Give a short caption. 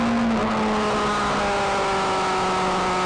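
Sport motorcycle engine running hard at high revs, heard from on the bike under a heavy rush of wind.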